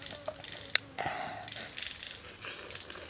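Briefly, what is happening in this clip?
Steady high-pitched chorus of insects, several even tones held throughout, with a few sharp clicks scattered through it.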